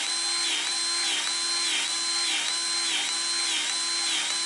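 DeWalt cordless grease gun running with the trigger held, a steady motor whine that dips in pitch about twice a second with each pump stroke. It is forcing grease into a water-filled air compressor tank, building the pressure past 200 PSI for a hydrostatic test.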